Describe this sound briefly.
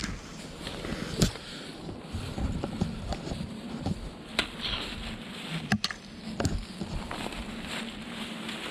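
Footsteps and brushing through leaves and branches on a steep wooded slope, as people climb down carefully: irregular crunches and snaps.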